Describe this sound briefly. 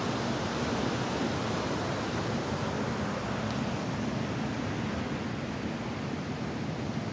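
River rapids and a small waterfall.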